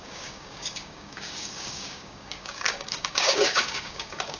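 Plastic cling film being pulled off its roll and handled: a crinkly rustle that grows louder about three seconds in, after a few light taps and rustles.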